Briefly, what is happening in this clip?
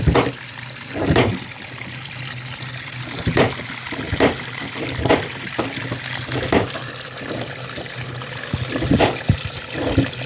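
Chef's knife cutting through raw peeled potatoes and tapping down onto a plastic cutting board.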